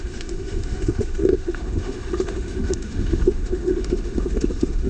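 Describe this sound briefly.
Muffled underwater sound picked up by a submerged camera over a coral reef: a steady low rumble of moving water with a scatter of faint clicks.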